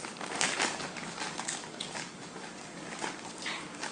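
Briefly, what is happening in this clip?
Popcorn being chewed close to the microphone: irregular soft crunching and crackling.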